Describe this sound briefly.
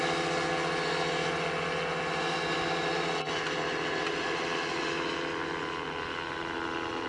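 Paramotor engine and propeller revving up quickly to high power.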